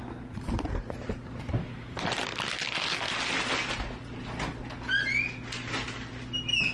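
Household handling noises: a few knocks and clunks, a burst of rustling about two and a half seconds in, a few short high squeaks, and a louder knock near the end.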